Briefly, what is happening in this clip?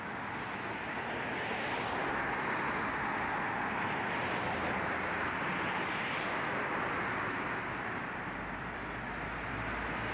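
Road traffic on a multi-lane city street.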